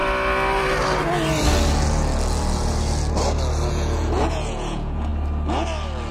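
Alfa Romeo 179C Formula 1 car's V12 engine at high revs. Its note falls in pitch about a second in, then several quick throttle blips follow, each rising and falling, about a second apart.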